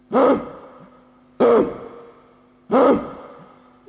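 Rhythmic vocal gasps into a microphone, three sharp sighing breaths about 1.3 seconds apart, each trailing off, over a faint steady low tone.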